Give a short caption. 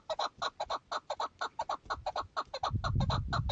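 Female chukar partridge calling.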